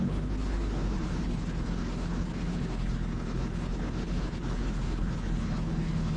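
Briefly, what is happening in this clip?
Nissan 300ZX Z32's 3.0-litre VG30DE V6 started: a brief crank.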